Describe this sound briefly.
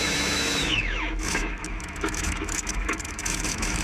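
Pulling tractor's big V8 engine running flat out with a steady high whine.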